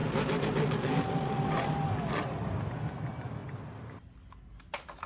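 Monster truck engine running loud, its pitch gliding as it revs, then trailing off after about four seconds.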